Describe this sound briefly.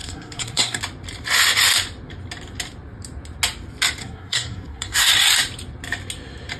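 Light plastic clicks and short rubs from a Beyblade X top, Dran Sword 3-60 Flat, being taken apart and put back together by hand with its ratchet turned 180 degrees. The clicks are scattered.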